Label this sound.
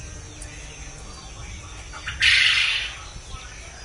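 ambient noise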